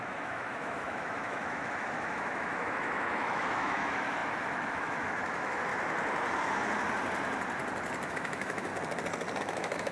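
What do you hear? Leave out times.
Road traffic on a city street.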